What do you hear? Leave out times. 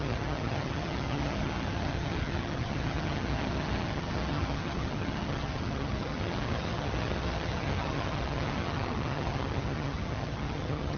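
Ocean surf breaking on rocks, a steady rushing noise, mixed with wind noise on the microphone.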